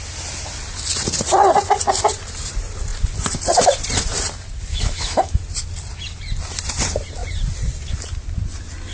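Kadaknath rooster clucking: a quick run of short clucks about one and a half seconds in, a louder single call near four seconds, and one short cluck a little later.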